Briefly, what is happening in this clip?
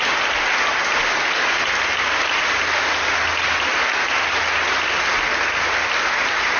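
Concert audience applauding steadily, gradually getting a little quieter.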